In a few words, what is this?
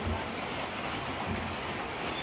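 weaving loom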